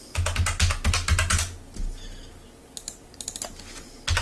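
Typing on a computer keyboard: a quick run of keystrokes about half a second in, a few scattered taps in the middle, and another quick run near the end.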